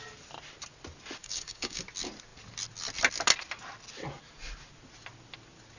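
Irregular metallic clicks, clinks and rattles of a wrench and bolts as the timing belt tensioner is unbolted and pulled off a Honda 3.5L V6.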